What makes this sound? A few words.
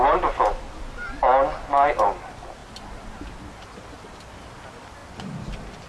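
speech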